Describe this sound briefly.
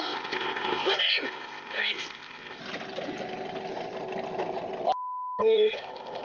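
Water splashing and sloshing against the side of a small aluminium boat.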